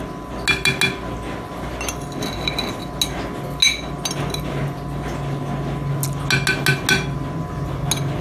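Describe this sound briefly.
A utensil clinking against the mixing bowl while chopped garlic and onion are knocked off into the marinade.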